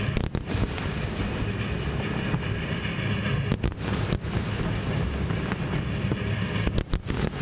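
Fireworks display: sharp bangs of shells bursting, a pair about half a second in, a few around three and a half seconds in and a quick cluster near the end, over a steady low rumble.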